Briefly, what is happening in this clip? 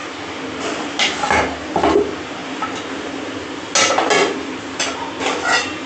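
Aluminium pressure cooker being opened: its whistle weight lifted off the vent and the lid worked free and lifted off, with a string of sharp metal clanks and knocks.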